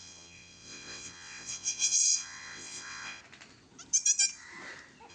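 Newborn goat kid bleating twice, short high-pitched wavering calls about two seconds apart.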